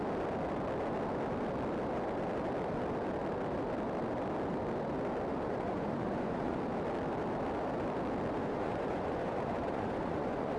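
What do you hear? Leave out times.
Steady, loud rush of air over an onboard camera on an RC glider in flight, with no clear motor pitch.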